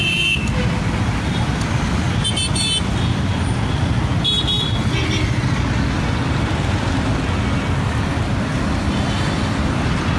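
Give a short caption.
Dense city traffic at a junction heard from a motorbike: a steady rumble of motorbike, auto-rickshaw and car engines.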